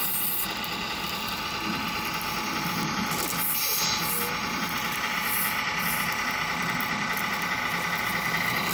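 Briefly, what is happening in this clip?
Radio-controlled model truck and bulldozer running.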